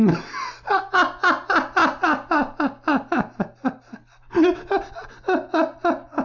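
A man laughing hard in two long bouts of rhythmic ha-ha pulses, about four a second, with a short catch of breath about three and a half seconds in.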